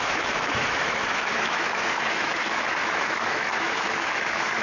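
Audience applauding, a dense steady patter of many hands clapping. A faint low steady tone comes in underneath about one and a half seconds in.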